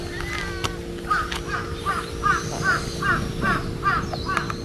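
A bird calling in a quick, even run of short falling notes, about three a second.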